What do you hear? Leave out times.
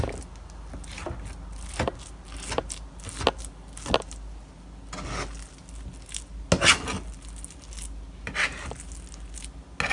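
Kitchen knife chopping raw peeled shrimp into a coarse mince on a plastic cutting board: irregular knife strikes on the board, coming in quicker runs later on, with wet slapping as the blade works the shrimp paste.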